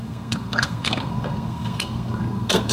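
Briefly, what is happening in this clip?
A few faint scattered metallic clicks.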